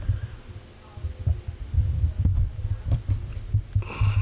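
Handling noise from a camera held against the body and being moved: irregular low thuds and fabric rubbing on the microphone, with a sharp click about halfway through.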